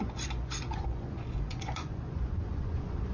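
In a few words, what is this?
ratchet wrench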